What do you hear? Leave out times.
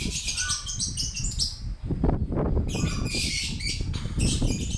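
Lovebirds calling from their cages.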